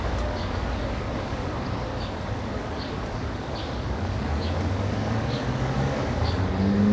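Indian city street traffic ambience: a steady wash of mixed car, motorbike and auto-rickshaw engines and tyre noise. A nearby vehicle's engine grows louder near the end, and a faint high chirp repeats about once a second.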